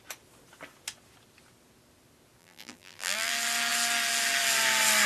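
Cordless electric screwdriver driving in a woofer mounting screw. It starts nearly three and a half seconds in, runs steadily for about two and a half seconds, and its pitch sags just before it stops. A few faint handling clicks come before it.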